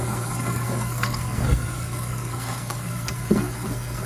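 Kitchen faucet running into a sink, a faint steady rush of water, with a low steady hum underneath and a few soft knocks.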